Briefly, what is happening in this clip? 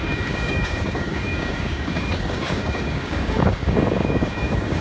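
Freight train cars rolling steadily through a road grade crossing, steel wheels clacking over the rail joints under a continuous low rumble. The crossing signal bell rings steadily over it.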